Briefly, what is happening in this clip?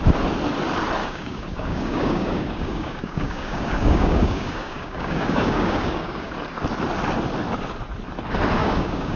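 Skis scraping and hissing over chopped-up packed snow through linked turns.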